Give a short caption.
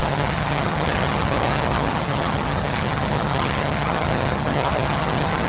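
A Kilauea fissure eruption: a lava fountain giving a steady, loud rushing noise.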